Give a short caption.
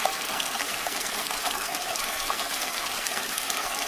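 Small tabletop cement waterfall fountain running: water trickles steadily from its step spouts and splashes into the pool of its basin.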